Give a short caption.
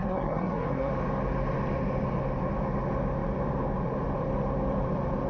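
Car driving along at a steady pace: an even engine hum with tyre and road noise, unchanging throughout.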